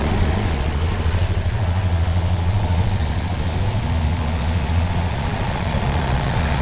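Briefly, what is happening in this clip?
EMD G22CU diesel-electric locomotives passing, with a steady low engine rumble throughout.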